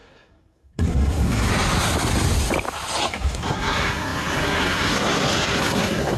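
Loud wind buffeting the microphone, starting abruptly about a second in: a steady rushing noise with a deep rumble.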